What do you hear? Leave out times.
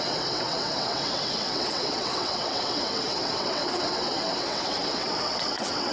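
Steady high-pitched insect drone.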